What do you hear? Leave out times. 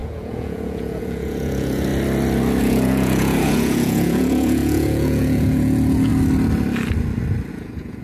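A motor vehicle's engine passing by.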